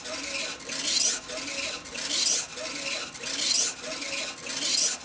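Funsun DTF printer's print-head carriage shuttling back and forth across the film while printing, a rasping whir that rises with each pass, about every two-thirds of a second.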